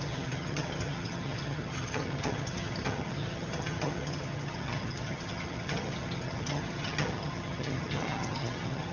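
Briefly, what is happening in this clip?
Hot oil sizzling steadily as battered chilli fritters (mirchi bajji) deep-fry, over a low steady hum.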